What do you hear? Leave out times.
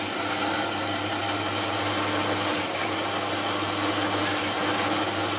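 Electric motor and blade shafts of a 23-blade stainless-steel fish-cutting machine running steadily, a constant mechanical hum.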